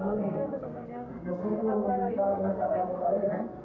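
Indistinct speech: several people talking at once in a large chamber, with a low steady tone underneath that drops out briefly about one and a half seconds in and again near the end.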